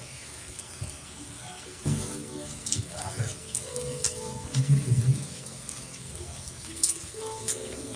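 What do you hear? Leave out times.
Squid thoran frying in a clay pot: a steady faint sizzle with scattered crackles and pops.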